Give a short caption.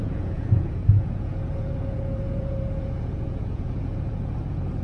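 Steady rumble of a harbour ferry under way, with its engines running and its wake churning. A few short, low thumps come at uneven intervals through it.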